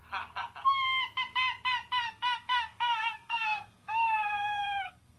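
Small white pet animal calling in a rapid run of short, high, yelping calls, about three or four a second, then one long drawn-out call that dips in pitch at its end.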